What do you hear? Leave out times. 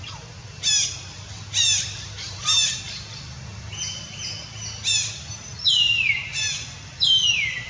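A series of about ten high-pitched squawking calls, several sliding down in pitch.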